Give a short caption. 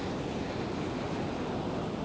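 Sea surf breaking and washing up a beach, with wind on the microphone. The wash swells a few times and gives a short, sharper hiss late on.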